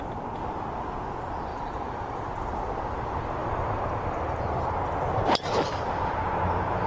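A golf club striking a ball on a full swing: one sharp crack about five seconds in, over a steady outdoor background hiss.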